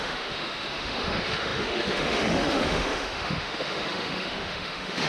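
Waves washing on a beach, with wind rumbling on the microphone; the sound swells and fades every second or two.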